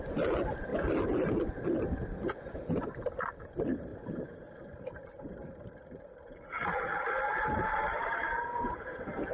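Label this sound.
e-bike motor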